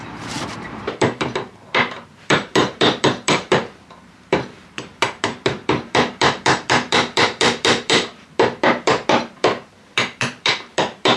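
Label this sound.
hand tool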